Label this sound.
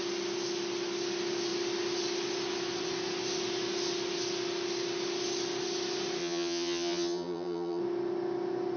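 spray gun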